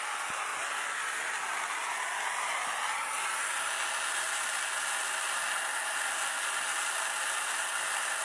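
Handheld gas torch flame hissing steadily as it heats a copper pipe fitting for soldering; the hiss grows brighter about two and a half seconds in.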